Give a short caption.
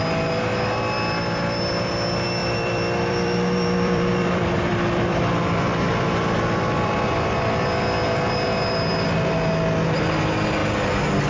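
Porsche 997 GT3 Cup's flat-six engine heard from inside the cabin under way.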